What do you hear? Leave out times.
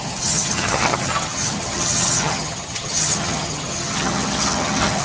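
Toyota Hilux four-wheel-drive pickup's engine revving under load as it crawls over river rocks, with stones clicking and crunching under the tyres.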